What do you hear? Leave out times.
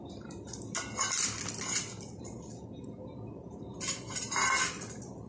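A stainless steel cat bowl clattering and scraping on a hard stone floor as kittens push it around, in two bursts.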